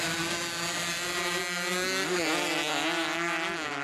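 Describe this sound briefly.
Two drag-racing motorcycles launching at full throttle and accelerating down the strip.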